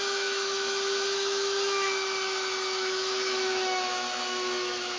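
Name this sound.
router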